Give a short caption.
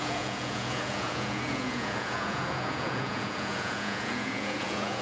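HG-1325 CNC router running, its spindle-driven bit cutting through a polyfoam block. The motors give a steady noise with a whine that rises and falls in pitch several times as the head speeds up and slows along the curved cut.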